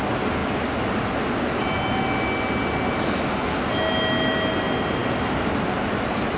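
Seibu Series 20000 electric train standing at a station platform, its onboard equipment running with a steady noise. Faint steady whining tones come and go, and several short hisses sound in the first half.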